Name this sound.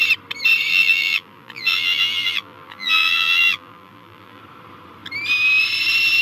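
peregrine falcon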